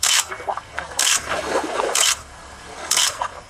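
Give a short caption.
Frog calling.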